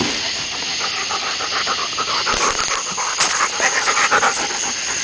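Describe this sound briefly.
German Shepherds panting and scuffling during rough play-wrestling.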